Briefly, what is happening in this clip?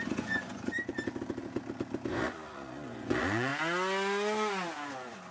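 Trials motorcycle engine running and being revved.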